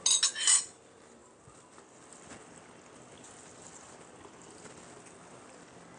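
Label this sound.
cooking pan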